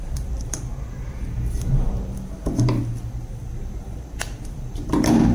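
Scissors snipping double-sided foam tape: one loud, sharp snip about four and a half seconds in, after several light clicks and taps of the tape and paper being handled.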